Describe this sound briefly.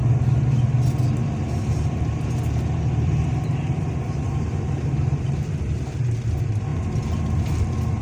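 Steady low rumble of a long-distance coach bus on the move, heard from inside the passenger cabin: engine and road noise.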